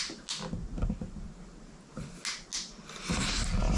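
Handlebar light bar switch on a quad being clicked, two quick clicks just after the start and two more about two and a half seconds in, followed by a rustle of the camera being handled near the end.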